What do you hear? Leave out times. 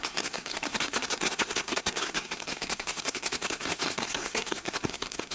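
Rapid, irregular crackling.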